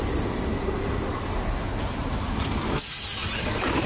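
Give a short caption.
Trolleybus standing at a stop with its doors open: steady machinery and street noise.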